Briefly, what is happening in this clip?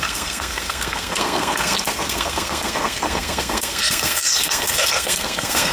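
Eating sounds: wooden chopsticks clicking now and then against a coconut-shell bowl.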